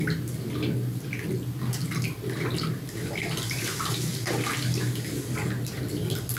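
Thin, liquid homemade tallow-soap mixture sloshing and splashing as it is stirred continuously with a spoon in an enamel basin, with many small irregular splashes over a steady low hum.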